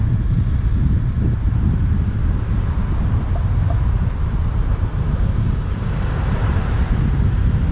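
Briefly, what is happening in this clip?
Steady low wind rumble on the microphone mixed with road vehicle noise.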